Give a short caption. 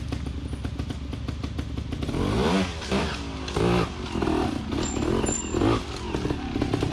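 Trials motorcycle engine running, with short throttle blips that rise and fall in pitch.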